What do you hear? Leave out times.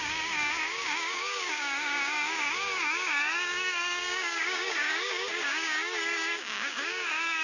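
Small gasoline engine of lawn equipment running steadily, its pitch wavering up and down all the while as the load changes in the grass.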